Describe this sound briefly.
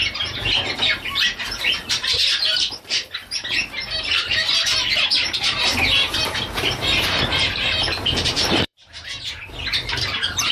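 Gouldian finches and star finches twittering and calling continuously, many short high chirps overlapping, over a low rumble.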